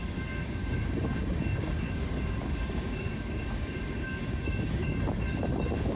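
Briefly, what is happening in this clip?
Freight train's boxcars rolling past close by, steel wheels on rail giving a continuous rumble and clatter that swells and eases as the cars go by.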